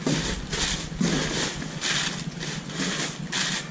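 Crumpled packing paper rustling and crinkling in short, irregular scrunches as an item is unwrapped by hand, with one sharper knock about a second in.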